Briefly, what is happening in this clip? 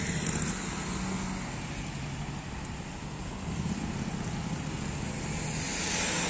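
Road traffic: cars driving past one after another over a steady low rumble, each pass swelling and fading.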